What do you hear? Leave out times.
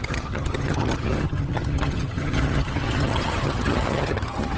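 Mountain bike riding over a dirt forest trail, heard from a camera on the handlebars: wind buffeting the microphone and the tyres rumbling over the ground, with frequent clicks and knocks of the bike rattling over bumps.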